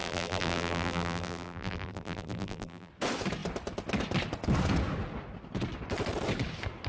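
Bursts of rapid automatic gunfire, machine-gun fire with single shots among it. It breaks off abruptly about three seconds in and again about five and a half seconds in, resuming each time.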